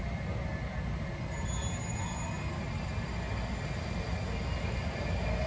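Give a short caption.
Washington Metro train moving along an underground platform: a steady low rumble of wheels on rail.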